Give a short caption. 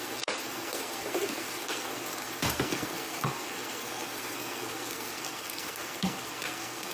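Chopped vegetables cooking in oil and butter in a large pot, sizzling softly and steadily. A few short knocks and clunks of kitchen utensils and containers sound over it.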